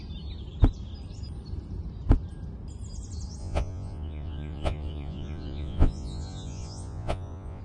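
Six sharp clicks, a little over a second apart, over faint chirping birdsong and a low steady rumble.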